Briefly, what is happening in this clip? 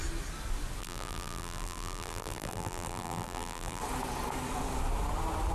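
Wind rushing over the microphone of a moving e-bike, with a few sharp knocks and rattles as it rolls over the wooden dock boards and onto the pavement.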